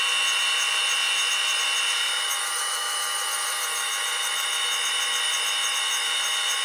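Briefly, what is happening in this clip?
Chevalier surface grinder switched on with a click.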